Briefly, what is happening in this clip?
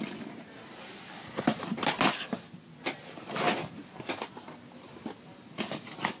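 Handling noise: rustling and a string of irregular clicks and knocks as things are moved about and the phone is handled.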